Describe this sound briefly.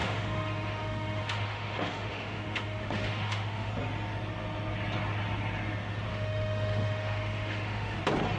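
Ready-mix concrete truck's engine running steadily while it pours, with scattered sharp knocks and scrapes of rakes and shovels working the wet concrete.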